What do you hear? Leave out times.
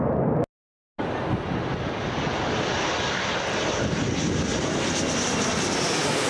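Panavia Tornado's twin RB199 jet engines in flight: a steady, loud jet rumble.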